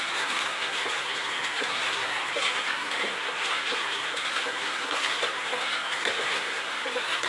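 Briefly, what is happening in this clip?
Prahok (fermented fish paste) and eggs sizzling steadily in hot oil in a wok.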